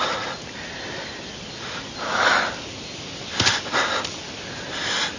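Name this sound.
breathing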